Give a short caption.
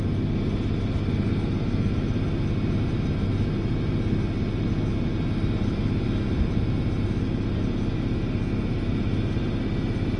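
John Deere 4055 tractor's six-cylinder diesel engine running steadily under load, heard from inside the cab, with a PTO-driven New Holland forage chopper running behind it as it chops wheat straw. The drone holds an even, deep hum with no changes in speed.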